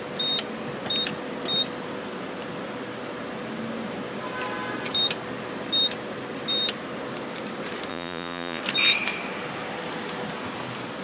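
Car wash pay station keypad beeping as its buttons are pressed to enter a code: seven short high beeps, each with a click of the button, in a group of three, then three, then a last one, over a steady background hum.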